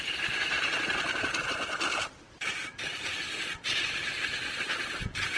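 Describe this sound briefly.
Turning tool cutting into spinning wood on a lathe: a continuous scraping hiss that stops and starts in many short breaks.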